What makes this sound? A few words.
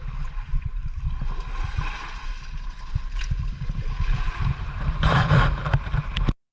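water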